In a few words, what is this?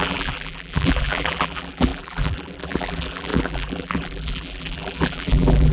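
footsteps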